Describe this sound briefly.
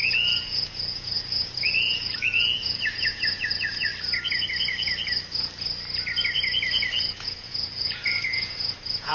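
A steady, high-pitched insect drone with songbirds chirping and trilling over it throughout.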